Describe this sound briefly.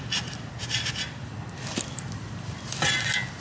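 Irregular short scrapes and rustles of soil and dry grass being pressed down and shuffled around the base of a freshly planted bush.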